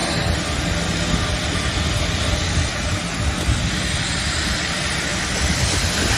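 Boeing C-17 Globemaster's four turbofan jet engines running at the runway end: a loud, steady rumble and rush of jet noise, with a low hum in the first second or so.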